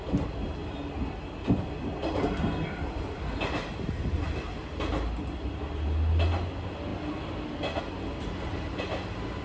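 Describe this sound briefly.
Kanto Railway Joso Line diesel railcar running, with repeated clicking of wheels over rail joints.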